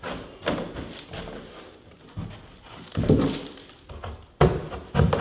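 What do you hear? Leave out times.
Hands rubbing and pressing an adhesive-backed carpet tile onto a wooden stair tread, with scattered soft thumps and rustles as the tile is set down and pushed into place.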